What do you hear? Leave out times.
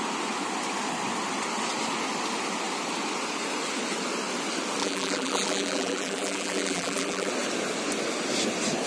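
Swollen, muddy floodwater rushing past in a river in spate: a steady, even rush of water.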